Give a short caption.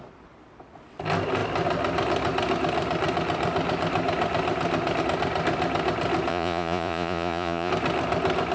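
Usha Janome Dream Stitch electric sewing machine stitching a seam through cotton cloth.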